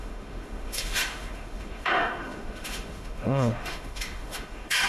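A metal spatula scraping and clanking on the steel top of a Blackstone flat-top griddle while mixing chorizo. There are a few sharp clanks, and the loudest, about two seconds in, rings briefly.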